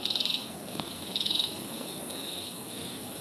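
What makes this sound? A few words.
insect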